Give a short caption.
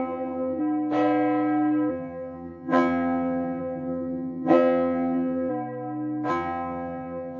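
A single large church bell swinging and ringing solo.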